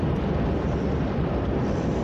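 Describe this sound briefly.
Steady road and engine noise inside a moving car. Over it come three short, shrill whistle blasts from a candy whistle.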